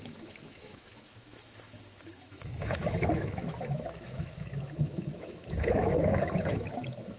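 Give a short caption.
Scuba diver breathing out through a regulator, heard underwater.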